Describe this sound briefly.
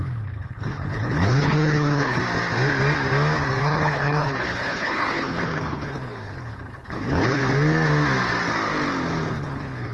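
Polaris snowmobile engine running hard through deep snow, its pitch wavering with the throttle.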